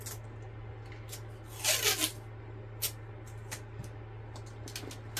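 Thin plastic sheet and holographic film crinkling and rustling as they are handled, in scattered sharp crackles with one longer rustle about one and a half seconds in. A steady low hum runs underneath.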